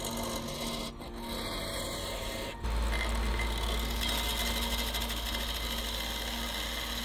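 Gouge cutting a wood blank spinning on a lathe: a steady rasping scrape of the tool on the wood over the lathe's steady hum, a little louder after about three seconds.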